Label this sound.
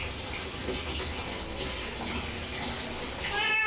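cat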